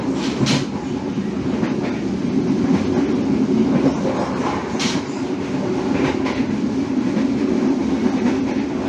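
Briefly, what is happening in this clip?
Passenger train running along the line, heard from inside a carriage: a steady rumble of wheels on rails with occasional sharp clacks as the wheels pass over rail joints.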